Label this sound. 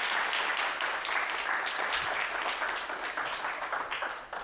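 applause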